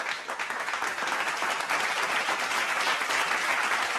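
Applause: many people clapping their hands together in a steady, dense patter.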